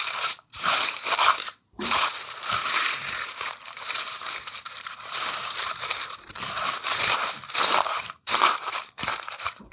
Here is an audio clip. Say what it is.
Sound effects > Natural elements and explosions
Crunchy or Crushed Leaves
Made by adding dried rose petals to a bowl, and a rock to crush said rose petals Edited in Audacity: Trimmed unnecessary sections, volume normalization and noise reduction for redundant bg sounds.
crunch, crush, leaf, leaves, steps, walk